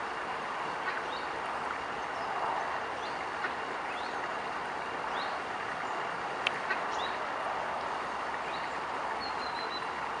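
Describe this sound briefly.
Outdoor waterside ambience.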